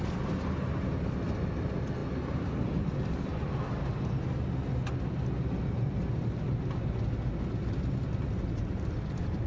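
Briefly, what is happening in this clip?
Diesel van driving at steady speed, heard from inside the cab: a steady low engine drone over tyre and road noise.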